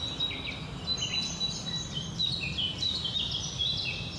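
Several birds chirping and singing, with many short calls and trills overlapping, over a steady low background rumble.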